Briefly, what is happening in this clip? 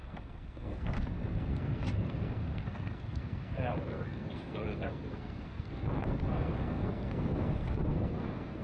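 Strong wind buffeting the microphone over choppy water splashing against a moving kayak's hull, in a storm. Scattered sharp ticks, like raindrops striking the camera, run through it.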